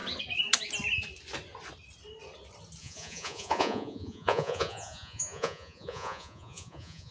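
Small birds chirping and tweeting repeatedly. Mixed with this are a few sharp knocks and a splash of water poured from a plastic bucket onto potted plants, the loudest about three and a half seconds in.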